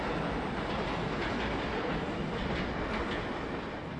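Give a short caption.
JR Shikoku 7200-series and 7000-series electric local train pulling out and accelerating past, its motors whining upward in pitch.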